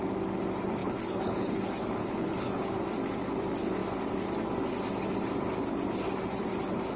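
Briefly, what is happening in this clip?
A steady mechanical hum with a fixed pitch, with a few brief faint clicks of hair-cutting scissors snipping through the hair.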